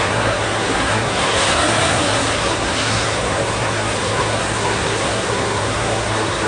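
Oxy-fuel cutting torch with a rivet gouging tip burning with a steady rushing hiss while it preheats a wrought-iron rivet head, over a constant low hum.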